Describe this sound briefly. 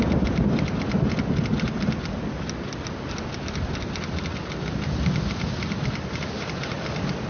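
Car driving in heavy rain, with steady rain noise over a low road rumble.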